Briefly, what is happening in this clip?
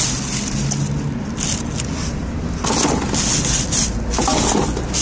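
Plastic bags and paper rustling and crinkling as hands dig through rubbish.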